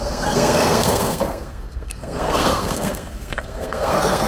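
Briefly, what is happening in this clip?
Absima Sherpa radio-controlled truck driving on loose gravel. Its electric drivetrain runs while its tyres crunch and scrape over the stones.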